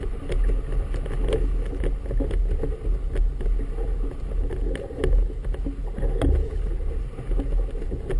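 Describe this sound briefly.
Wind and choppy water slapping against the hull of a stationary boat, heard muffled.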